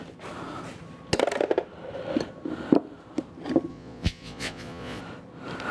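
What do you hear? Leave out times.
Metal hand tools and sockets clinking and clicking as they are handled on a shop tool cart.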